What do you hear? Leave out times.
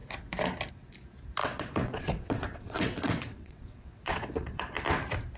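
Small precision screwdriver backing out the bottom-case screws of an Asus ROG Zephyrus G14 laptop: a run of irregular small clicks and taps as the bit seats, turns and knocks against the bottom plate.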